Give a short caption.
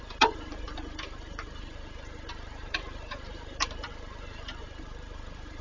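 Irregular sharp ticks and taps of raindrops hitting the nest box, some louder than others, over a low steady hum.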